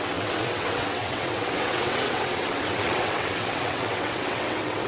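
A pack of dirt late model race cars racing at speed, their V8 engines blending into a loud, steady wash of noise, with individual engine notes sliding up and down as cars go past.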